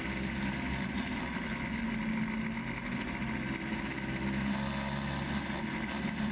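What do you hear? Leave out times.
The engine of an off-road vehicle running steadily under way, heard from on board, with wind rumbling on the microphone.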